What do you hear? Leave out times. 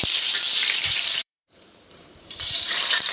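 Urad dal vada batter deep-frying in hot oil in a kadai: a steady sizzle.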